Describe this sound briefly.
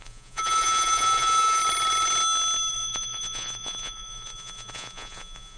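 Telephone bell ringing on a 1960s 45 rpm record as it starts to play.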